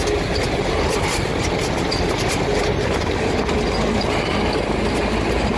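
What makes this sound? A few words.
jeep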